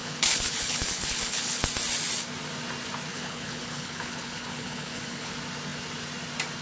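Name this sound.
welder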